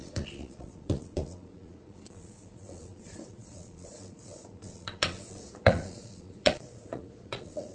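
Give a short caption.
Wooden rolling pin rolling out pie dough on a floured countertop: soft rubbing with irregular light knocks and clicks as the pin is pushed and set down.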